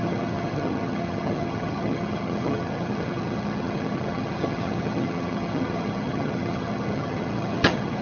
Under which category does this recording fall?
Sound effects > Objects / House appliances